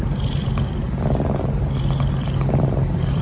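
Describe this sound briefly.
Brown tabby cat purring steadily and continuously, close to the microphone, while being held and stroked.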